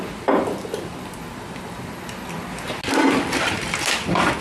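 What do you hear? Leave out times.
Beef broth poured from a metal cup into a cast-iron pot.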